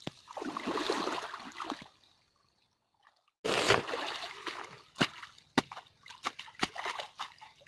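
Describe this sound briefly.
Irregular splashing and sloshing of irrigation water in a flooded wheat field, stirred by a person working and stepping in the wet ground.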